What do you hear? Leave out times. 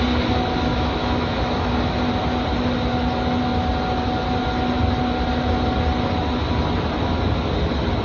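Tokyu 8500 series electric train running, heard from inside the passenger car.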